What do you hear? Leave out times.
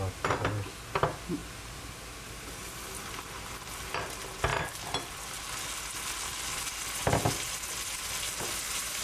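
Onions and whole spices frying in hot oil in a pot, sizzling.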